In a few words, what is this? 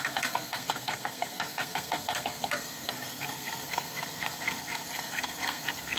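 spoon stirring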